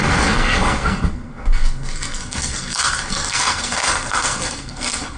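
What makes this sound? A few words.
card pack wrapper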